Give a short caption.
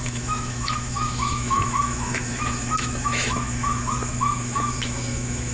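A night-calling animal chirping.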